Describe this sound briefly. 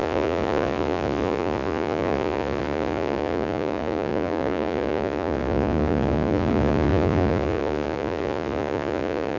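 Ocean surf: a continuous rushing wash of breaking waves and foam.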